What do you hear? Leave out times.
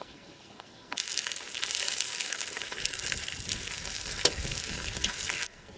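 A series of sharp knocks from handling vegetables and a knife chopping onion on a wooden cutting board.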